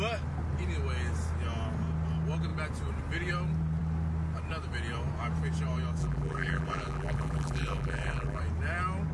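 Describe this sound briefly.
Steady low drone inside a moving car's cabin, with a man's voice over it.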